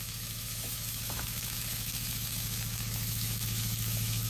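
Saucepan of cream sauce simmering on the stovetop with a soft, steady sizzling hiss. Under it runs a steady low hum, the loudest thing present.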